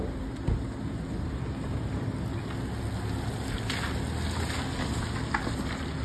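Steady rain falling on a wet asphalt car park, an even hiss over a low rumble, with a single short knock about a second in.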